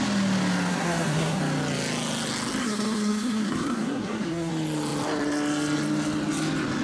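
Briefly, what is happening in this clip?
Historic sports-prototype race cars going past at speed on a wet track, their engines rising and falling in pitch as they accelerate and shift.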